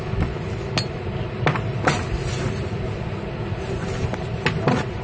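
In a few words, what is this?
hookah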